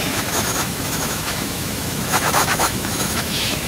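Pencil sketching on paper: faint scratching of light strokes in a few short runs, with pauses between them.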